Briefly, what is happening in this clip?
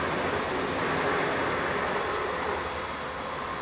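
Steady rumble of traffic crossing a road bridge, heard from underneath the deck.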